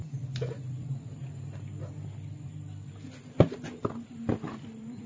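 Insects chirring steadily at a high pitch, with a few sharp clicks and taps scattered through; the loudest click comes a little past halfway.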